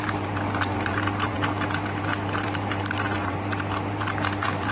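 Plastic pieces of a Super Square One (SSQ-1) puzzle clicking as its layers are turned by hand, a run of small irregular clicks over a steady low hum.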